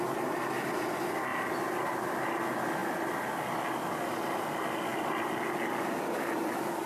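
Light propeller aircraft flying at a distance, a steady engine drone that holds the same pitch throughout.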